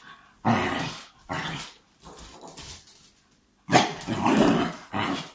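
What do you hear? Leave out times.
Young dog barking and growling in repeated bouts, with short pauses between, while it plays with a beef bone: frustrated play at a bone it cannot get hold of.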